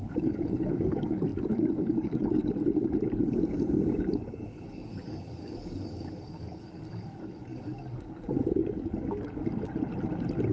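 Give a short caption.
A scuba diver breathing through a regulator underwater. Each breath gives a short hiss on the inhale.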